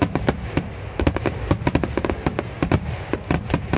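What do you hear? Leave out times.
A fireworks barrage.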